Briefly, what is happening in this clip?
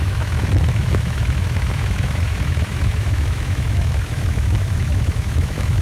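Helicopter engine and rotor noise heard from inside a doorless cabin: a steady low drone.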